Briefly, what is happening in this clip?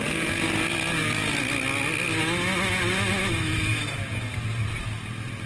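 Two-stroke Suzuki RM motocross bike engine, heard from close up on the bike, revving up and dropping off again and again as it is ridden hard round a dirt track.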